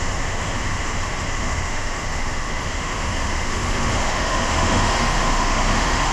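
2007 Dodge Caravan engine idling steadily while it draws Seafoam intake cleaner from the can through a vacuum hose, with a faint high whistle growing stronger in the second half.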